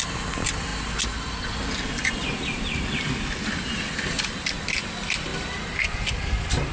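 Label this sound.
spoon and pot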